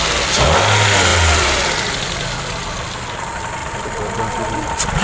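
Four-cylinder car engine running on petrol, revved with a quick blip of the throttle about half a second in and again near the end, easing back to idle between. With new spark plugs fitted, its misfire on petrol is almost gone.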